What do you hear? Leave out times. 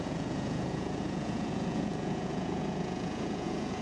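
Airbus H145 helicopter lifting off and climbing away.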